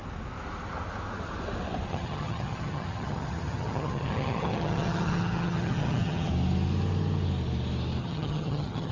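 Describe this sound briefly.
Road traffic: motor vehicles going by, with a steady rush of tyre and wind noise.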